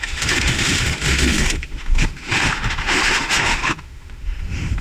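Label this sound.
food wrapper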